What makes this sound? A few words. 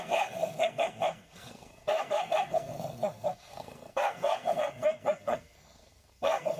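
dog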